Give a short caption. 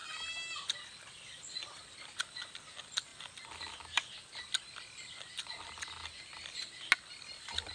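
Close-up eating sounds: chewing, lip smacks and noodle slurps, with a metal spoon and fork clicking and scraping on a plate, many short sharp clicks throughout.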